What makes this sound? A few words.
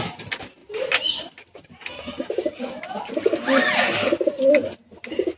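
pigeon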